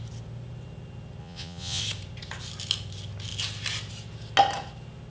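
Craft knife blade cutting and scraping through a sheet of board in a few short scratchy strokes, with a sharp click about four and a half seconds in. A low steady hum runs underneath.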